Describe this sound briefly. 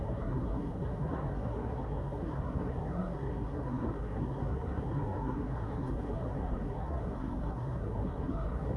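Airbus A320 cabin noise in flight, heard from a window seat beside the underwing jet engine: a steady rush of engine and airflow noise with faint steady tones in it.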